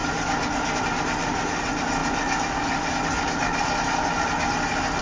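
Countertop blender motor running steadily at medium-low speed, emulsifying egg yolks and olive oil into aioli as the oil is drizzled in slowly.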